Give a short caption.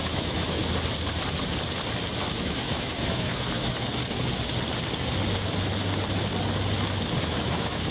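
Hailstorm: a dense, steady downpour of hailstones striking outdoor surfaces and window glass.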